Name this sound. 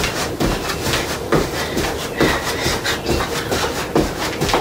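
footsteps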